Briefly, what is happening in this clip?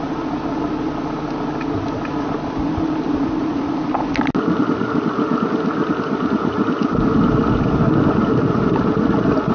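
Steady drone of a boat engine heard underwater, a low hum with a rapid pulsing beat.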